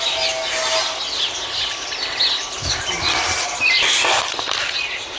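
Several small songbirds chirping and calling, with many short, scattered high chirps. A brief burst of rustling with a few sharp clicks comes about four seconds in.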